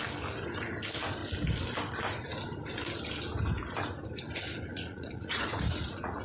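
Boiled eggs and potatoes frying in masala in a nonstick wok: a steady sizzling hiss as a spatula stirs them, with soft knocks of the spatula about every two seconds and a few small clicks.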